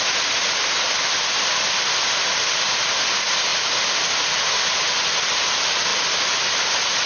觀音瀑布, 埔里鎮 Nantou County - waterfall
waterfalls
Zoom H2n MS+ XY
13 December 2016, ~14:00